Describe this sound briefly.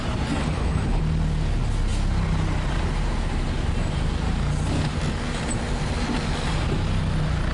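Car engine and tyre noise heard from inside the cabin while moving slowly in heavy traffic.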